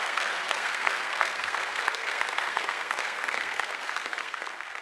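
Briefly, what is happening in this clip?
Audience applause.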